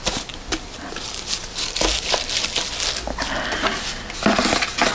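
Small white paperboard product boxes being handled: card sliding and rustling, with a few light taps and one sharper knock about four and a half seconds in.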